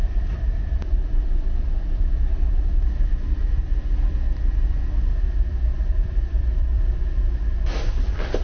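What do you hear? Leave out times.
Steady low rumble and hum of a ferry's machinery heard inside a cabin.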